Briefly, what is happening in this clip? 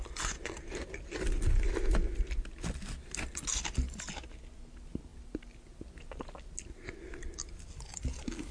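Close-miked crunching and chewing of powdery freezer frost in the mouth, an irregular run of small crackling crunches.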